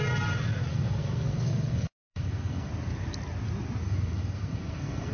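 Steady low rumble throughout, with a baby macaque's brief high squeal at the very start. The sound drops out for a moment about two seconds in.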